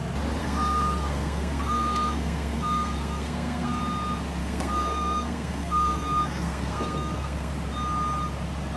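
JCB tracked excavator's diesel engine running steadily as the machine travels on its tracks. Its travel warning alarm gives a single-pitched beep roughly once a second, starting about half a second in.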